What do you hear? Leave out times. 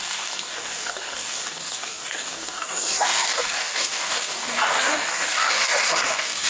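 Shallow water running and trickling through and around a mesh net trap set in a flowing channel.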